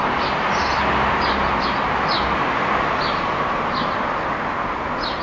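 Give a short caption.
Steady city road traffic.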